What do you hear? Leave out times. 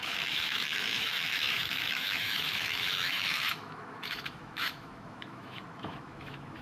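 Small battery-powered electric motor of a Kenner Carzillas toy car whirring through its worm-gear drive.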